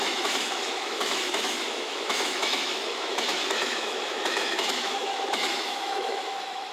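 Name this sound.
freight train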